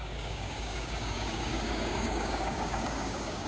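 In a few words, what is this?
steam train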